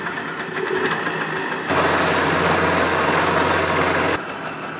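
A small motorboat's engine running steadily. It gets suddenly louder, with a strong low drone and a rush of noise, about two seconds in, and drops back abruptly shortly before the end.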